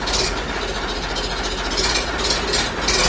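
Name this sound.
tractor engine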